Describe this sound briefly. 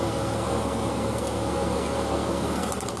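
Track-equipped utility vehicle driving over a snowy mountain road: the engine and track drive run steadily with a low hum and a whine that drifts slowly up and down in pitch.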